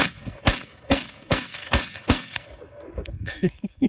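Russian SKS semi-automatic rifle (7.62×39 mm) fired six times in quick succession, about two shots a second, each crack followed by a short echo.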